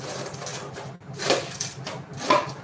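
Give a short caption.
A thin curved steel plate clanging under a series of blows as it is worked straight on a concrete floor. The strikes come in clusters.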